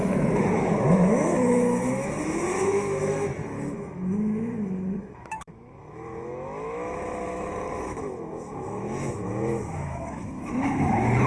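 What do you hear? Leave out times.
Drift cars' engines revving up and down in repeated sweeps as they slide around the track, with tyre squeal.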